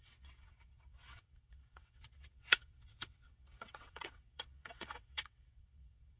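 Paper handling: a journal's cover opened, pages turned and a folded paper map opened out, making a run of short, faint rustles and crinkles with one sharper click a little over two seconds in.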